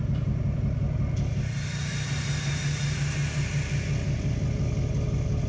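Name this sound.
diesel engine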